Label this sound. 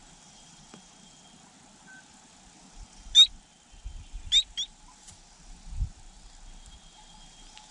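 bird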